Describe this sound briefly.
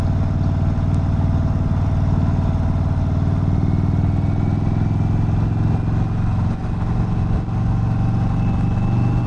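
Indian Chief Bobber Dark Horse's Thunderstroke 116 V-twin running under way, heard from the rider's seat.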